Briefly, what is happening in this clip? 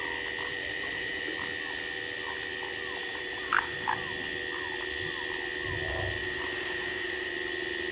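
Frog chorus at night: a dense, fast stream of high-pitched calls, with a steady lower tone beneath and scattered short calls.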